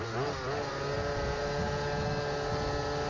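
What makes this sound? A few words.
scooter engine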